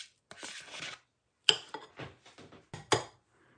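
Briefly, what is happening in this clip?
Close kitchen handling sounds at an enamel bowl: a spoon scraping soft cream cheese out of its pack, a few sharp taps and an egg being broken open.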